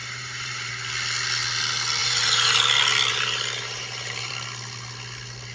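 Siri's airplane sound clip played through an iPhone's speaker: an airplane's engine noise swells to a peak about three seconds in, dropping in pitch as it passes overhead, then fades away.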